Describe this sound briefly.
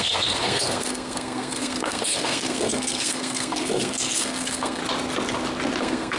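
Mice scrabbling and rustling through dry straw and paper nesting, with many small crackles and clicks.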